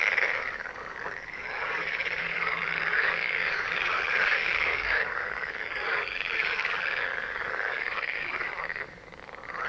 Hundreds of frogs in a pond ribbit loudly at night. Zoom F4 recorder, Røde NTG2, Blimp and DeadWombat windshield.